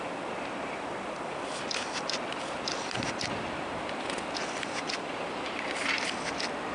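Electric locomotive-hauled double-deck passenger train approaching slowly over station trackwork, heard as a steady hiss of running noise with irregular sharp clicks of wheels over rail joints and points starting about one and a half seconds in.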